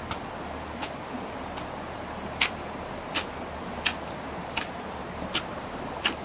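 Short, sharp clicks repeating at a steady pace, about one every three-quarters of a second, over a faint steady insect buzz.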